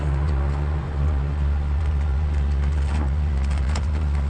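Heavy diesel engine running steadily, with a few sharp knocks between two and a half and three and a half seconds in.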